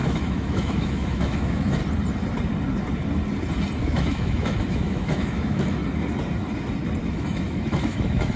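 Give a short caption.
Passenger coaches of a steam-hauled train rolling past as it departs: a steady rumble of wheels on the rails, with scattered clicks as the wheels cross rail joints.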